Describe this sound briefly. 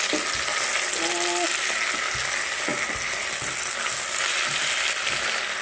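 Onion and green pepper sizzling in hot oil with fried eggplant cubes in a stainless steel pot, a steady frying hiss. A silicone spatula stirs them.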